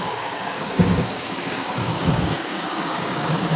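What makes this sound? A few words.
model train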